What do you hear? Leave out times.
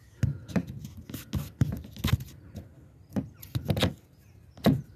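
Irregular metallic clicks and knocks from hands and tools working the fuel-line unions on a diesel engine's high-pressure fuel pump.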